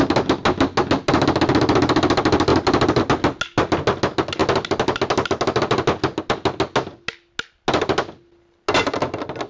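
Fast drumming on a folding tabletop with wooden sticks: a dense, loud run of sharp hits, many a second, broken by short pauses about a third of the way in and near the end.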